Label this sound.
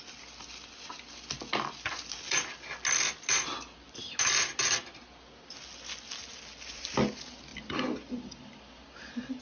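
plastic packaging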